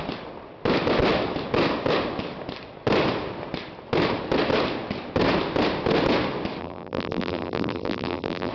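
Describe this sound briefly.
Aerial fireworks display.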